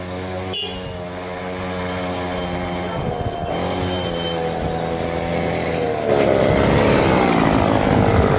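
Small engine of a homemade cot-frame vehicle on bicycle wheels, running and getting louder as it drives up close. Its pitch steps up about a third of the way in and again past the middle, where it wavers up and down.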